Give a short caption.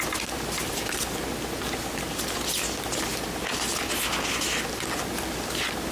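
Photocards being slid out of and into clear plastic binder pocket pages: quiet, irregular rustling and crinkling of the plastic sleeves with light ticks and taps of the cards.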